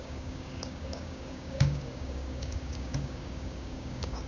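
A few faint, scattered clicks from working a computer's keys and mouse, one a little louder about two seconds in, over a low steady room hum.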